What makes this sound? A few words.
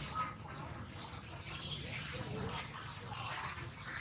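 bird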